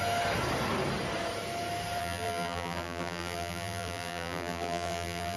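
Vacuum cleaner running with a steady rushing noise and a faint whine that comes and goes, its floor head drawn across a pile rug.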